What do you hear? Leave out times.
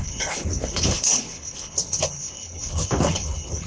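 A cricket trilling steadily in the background, a high continuous pulsing tone, with scattered soft knocks and rustles of cloth being handled and a tracing wheel run over it.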